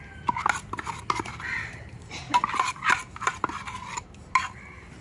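A spoon knocking and scraping against a bowl in a string of irregular clinks, busiest in the middle and with one more near the end, as ground chilli paste is scraped into dosa batter.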